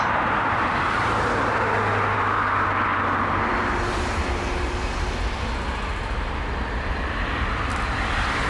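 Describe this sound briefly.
Jet engines of a twin-engine widebody airliner running as it rolls along the runway.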